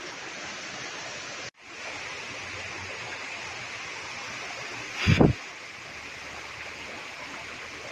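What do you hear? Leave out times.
Steady rushing of a shallow river flowing over stones, with two brief low thumps.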